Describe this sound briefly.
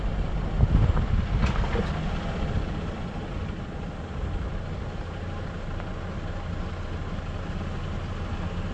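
A four-wheel drive's engine running steadily as it drives a dirt track, with tyre and gravel noise, picked up by a camera mounted on the outside of the vehicle.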